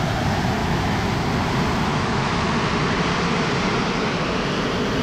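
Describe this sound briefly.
Seawater rushing and breaking around a tanker's bow as the ship makes way, a loud steady rush.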